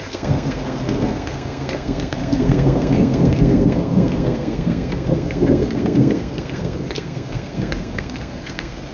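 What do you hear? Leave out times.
Steady rain falling throughout.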